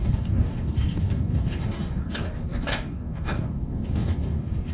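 A few faint, light clicks of small metal nuts being started by hand on the studs of a fuel sender mounting plate, over a steady low rumble.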